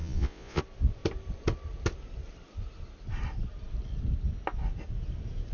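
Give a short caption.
Sharp wooden chopping knocks.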